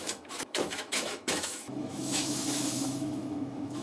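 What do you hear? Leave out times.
Woodworking on a hollow-core door: stretches of steady scraping and rubbing on wood, broken by irregular scrapes.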